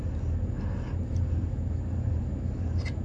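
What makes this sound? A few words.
licking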